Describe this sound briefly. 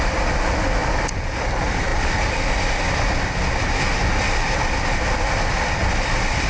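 Kawasaki ZX-10R sport bike ridden in traffic: a steady rush of wind and road noise with the inline-four engine running underneath.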